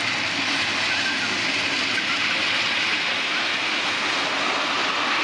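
Miniature steam locomotive hauling a passenger car along the track, running steadily as it approaches.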